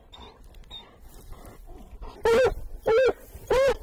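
A blood-tracking dog gives three short, high-pitched whines in quick succession about halfway through. She is eager to push on along the deer's trail while her handler holds her back on the leash.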